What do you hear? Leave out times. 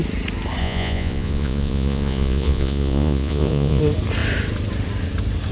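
A motor vehicle engine idling close by, a steady low rumble.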